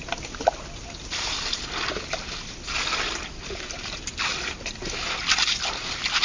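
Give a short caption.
Snails scrubbed by hand in a plastic basket of water: shells scraping and clicking against each other while water sloshes and trickles.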